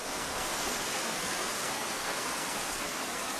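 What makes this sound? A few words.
rain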